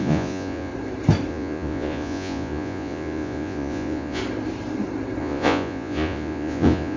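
Household knocks over a steady low hum: a sharp thump about a second in, then a refrigerator door being opened and shut, with two knocks near the end.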